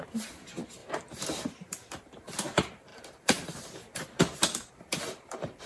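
Scissors cutting into a cardboard box: a run of irregular sharp snips and clicks.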